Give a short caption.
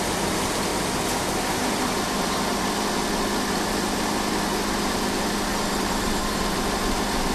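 Steady low hum of a diesel train idling at a standstill.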